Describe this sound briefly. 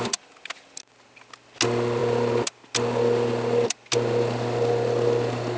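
Taig Micro Lathe II's motor running with a steady hum and a hiss on top while a knurling tool presses a pattern into a brass rod, in seven stretches that start and stop abruptly. Light clicks and taps in the gaps between.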